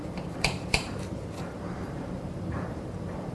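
Kitchen knife slicing through a baked loaf cake on a plate: soft scraping strokes and a few sharp clicks, the two loudest within the first second.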